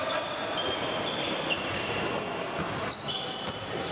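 Basketball dribbled on a wooden court, with many short high squeaks of players' shoes as they run, in a large echoing hall.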